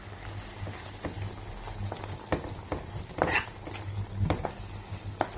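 Spatula stirring a thick, simmering cream sauce in a non-stick frying pan: soft wet scrapes and light clicks against the pan, one longer scrape about three seconds in, over a faint simmer and a low hum.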